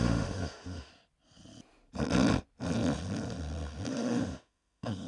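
A person snoring: several long, rough snores with short silent pauses between them.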